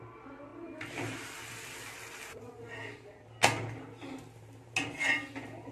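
Metal spatula working on a cast-iron tawa as a cooked poli is lifted off it. A brief hiss comes about a second in, then the spatula knocks sharply against the pan twice, about a second and a half apart.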